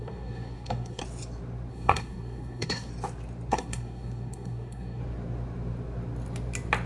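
Metal spatula clicking and scraping against a metal dish while excess bowl-coating paste is knocked off: a series of sharp clinks with a quick cluster near the end, over a steady low hum.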